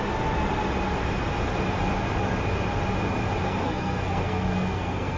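Motorboat engine running steadily as the boat passes on the river: a continuous drone with a steady whine over it.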